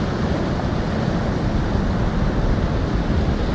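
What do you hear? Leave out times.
Surf breaking and washing up a sandy beach: a continuous rush of water that swells and eases as the waves come in, with wind noise on the microphone.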